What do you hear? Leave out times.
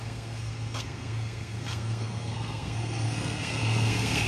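D19E diesel-electric locomotive running with a steady low engine hum, growing louder as it approaches.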